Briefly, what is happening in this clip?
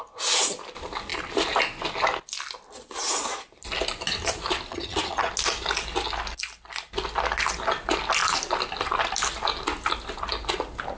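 Close-miked eating: instant black bean noodles (Chapagetti) being slurped and chewed with wet smacking and crunching, broken by a few brief pauses.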